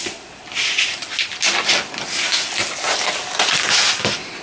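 A paper record inner sleeve and cardboard LP cover being handled on a table: a run of dry rustles, scrapes and light ticks as the vinyl record in its sleeve is moved about.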